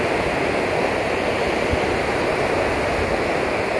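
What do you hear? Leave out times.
Ocean surf breaking and washing up on a sandy beach: a steady, even rush of water.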